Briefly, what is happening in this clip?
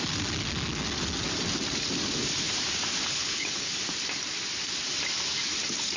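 A tank cannon blast and shell explosion goes off suddenly.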